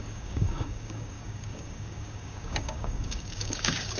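Small hooked fish splashing and thrashing at the water's surface beside a boat's hull as it is brought to the boat, in a cluster of sharp splashes over the last second and a half, over a steady low rumble.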